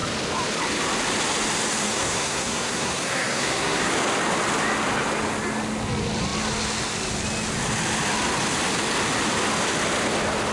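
Small Black Sea waves breaking and washing up a pebble shore, with a heavier wave surging about six seconds in; distant voices and shouts of bathers behind.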